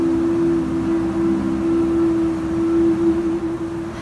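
A woman humming one long, steady note, soft and almost pure in tone.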